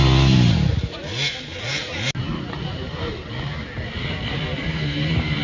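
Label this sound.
car engine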